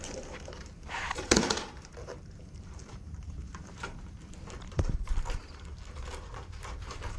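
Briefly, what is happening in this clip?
Knocks and scrapes from handling a live blue crab in a ring crab net.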